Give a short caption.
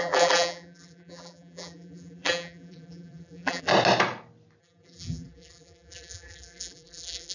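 A spoon knocking and scraping against a metal bowl as cooked leek filling is emptied out: a handful of short clinks and knocks.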